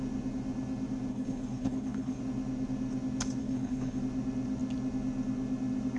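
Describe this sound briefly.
Steady low background hum.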